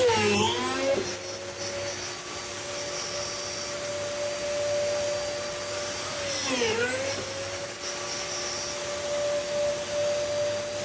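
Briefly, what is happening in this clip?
Mafell DD40 dowel drilling machine.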